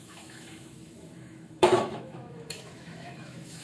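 A metal utensil strikes a cooking pot once with a loud clank about two seconds in, followed by a lighter click, over a faint steady frying hiss.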